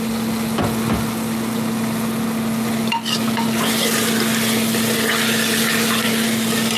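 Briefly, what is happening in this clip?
A steel ladle stirring and scraping a thick masala sizzling in an aluminium pressure-cooker pot, in several spells, with sharp clinks of the ladle against the pot. A steady hum runs underneath.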